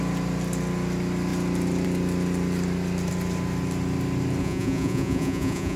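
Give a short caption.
A steady low mechanical hum, like a motor running, with a light, scattered patter of water dripping as ice thaws.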